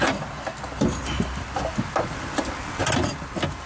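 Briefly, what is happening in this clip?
Irregular clicks, knocks and rattles of the Bose amplifier and its cradle being worked up into place behind a car's dashboard, hard parts knocking against the dash.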